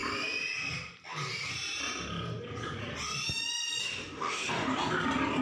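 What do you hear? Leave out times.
Pigs squealing: two long, high squeals.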